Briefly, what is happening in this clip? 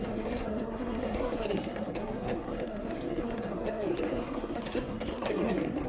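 Steady rumble of wind and tyres as a Sondors MadMods electric bike rides over a rough grassy field, with scattered short rattles and clicks from bumps.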